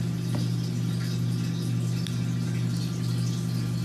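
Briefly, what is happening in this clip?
A steady low electrical hum with a faint hiss, and a few faint ticks.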